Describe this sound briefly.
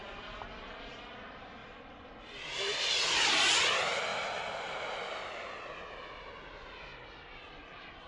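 Kingtech K45G4+ model jet turbine in an E-flite Viper RC jet, heard in flight.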